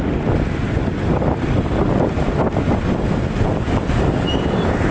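Wind rushing over the phone's microphone on a moving motorcycle, a loud steady rumble with road and traffic noise underneath.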